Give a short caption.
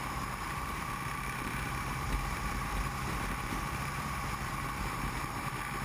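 Open-cockpit biplane in flight: a steady engine and propeller drone mixed with wind rushing over the aircraft.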